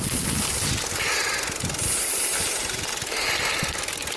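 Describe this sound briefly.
Bicycle rattling and clicking as it rides over a cracked concrete forest track.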